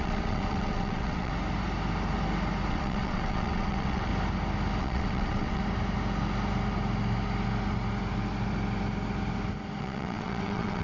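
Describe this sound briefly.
Caterpillar 3126 diesel engine of a grapple truck running steadily while it powers the hydraulic grapple boom, with a steady whine above the engine note.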